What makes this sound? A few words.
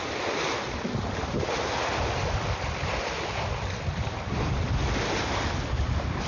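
water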